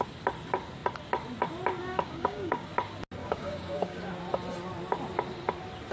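Cleaver chopping garlic on a wooden cutting board: quick, even knocks about four a second, a short break about halfway, then a few fainter, sparser knocks.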